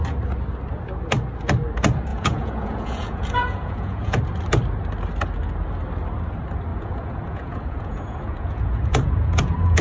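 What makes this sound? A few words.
vehicle engine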